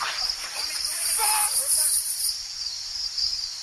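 Crickets chirping in a steady pulsing trill. A higher, brighter insect buzz joins about a second in and lasts about a second and a half, with a few brief chirping calls alongside.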